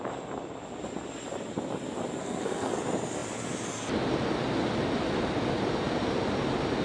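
Lockheed C-130J Super Hercules passing low overhead, its four turboprops and six-blade propellers droning under a high whine that grows louder and rises slightly. About halfway through this cuts abruptly to a louder, steady rush of engine and airflow noise inside the aircraft's cargo hold, with the rear ramp open in flight.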